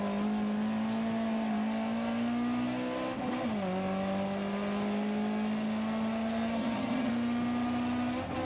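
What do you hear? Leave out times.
Alfa Romeo 2000 Veloce's twin-cam four-cylinder engine heard from inside the cabin under hard acceleration up a hill: the engine note climbs steadily in each gear and falls sharply at each upshift, with dips as the car slows for bends.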